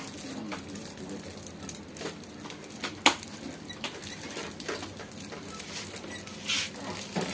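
Shop background noise: a low steady hum with faint distant voices and scattered sharp clicks and taps, the loudest about three seconds in.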